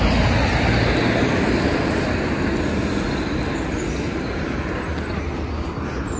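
Road traffic hiss that slowly fades over the few seconds, over a low rumble of wind on the phone's microphone.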